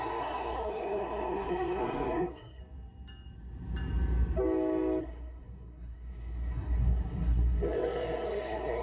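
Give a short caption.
Norfolk Southern freight locomotive's multi-chime air horn blowing two long blasts, a short one.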